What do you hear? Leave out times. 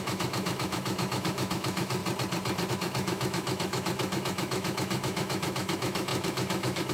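CNY E960 portable embroidery machine stitching a design, its needle running in a fast, even rhythm.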